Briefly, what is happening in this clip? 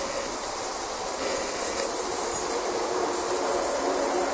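Crickets chirping in a dense, high-pitched continuous chorus that drops out briefly several times.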